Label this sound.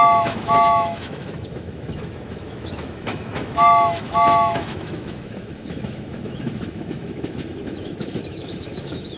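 train horn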